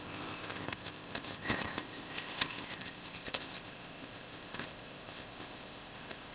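Pet rats moving about on a blanket: soft rustling of fabric with scattered light clicks and scratches, busiest about one and a half to two and a half seconds in, with one sharp click about two and a half seconds in.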